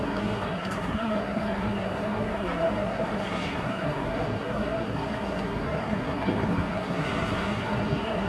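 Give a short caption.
Railway train running steadily, a constant whine over an even rumble.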